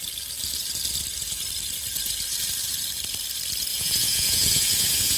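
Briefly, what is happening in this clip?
Rushing water, a hiss mostly in the upper range, fading in from silence and growing steadily louder.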